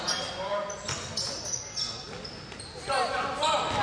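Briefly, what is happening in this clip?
Basketball being dribbled on a hardwood gym floor during live play, with players and spectators shouting, all echoing in the large hall.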